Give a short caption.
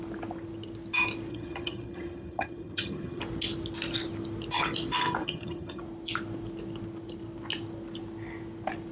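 Close-miked chewing of creamy macaroni and cheese, with wet mouth sounds and scattered sharp clicks and taps, among them a metal spoon and fork against a glass bowl. A faint steady hum runs underneath.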